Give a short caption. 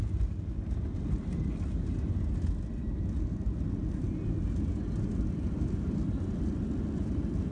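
Steady low rumble of a jet airliner's engines and wheels heard from inside the cabin during the landing rollout, with the wing spoilers deployed.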